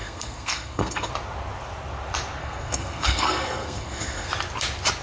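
A man's heavy breathing during a bodyweight burpee workout, with scattered light taps and one thump about three seconds in, from his shoes and body on the exercise mat.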